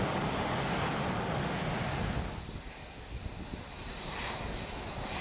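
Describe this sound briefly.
Jet engines of a Spanair Airbus A320 spooling up to takeoff thrust.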